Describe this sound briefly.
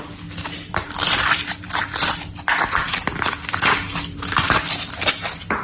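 Slime being mixed and worked by hand.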